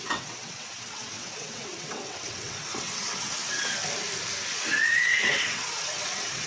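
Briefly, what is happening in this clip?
Mutton and fried potatoes sizzling in hot oil in a pan while being stirred with a wooden spatula.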